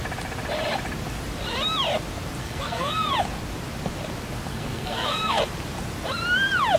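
Newborn kitten mewing four times: short, high cries that rise and fall in pitch, the last the loudest.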